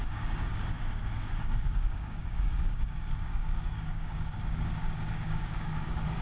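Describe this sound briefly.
Tractor engine running steadily while pulling a fertiliser spreader across a field, with a deep rumble.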